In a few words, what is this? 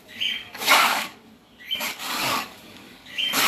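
scrubbing brush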